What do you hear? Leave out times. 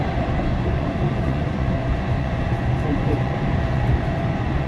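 Class 455 electric multiple unit running at steady speed, heard inside the carriage: a steady traction motor hum with constant tones over the rumble of wheels on rail.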